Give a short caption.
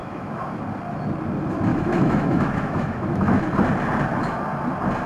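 Wegmann-built tram car running on its rails.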